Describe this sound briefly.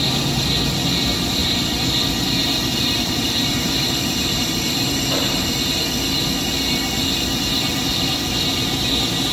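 Hankook Protec 9-NC CNC lathe turning a large forged metal part: the carbide insert cutting the face of the spinning workpiece with a steady, high-pitched hiss and squeal over the low hum of the machine.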